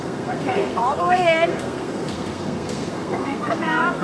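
Steady roar of a glass studio's gas-fired glory hole while a glowing gather is reheated inside it. Over it, a person's voice gives two short calls, the first and louder about a second in, the second near the end.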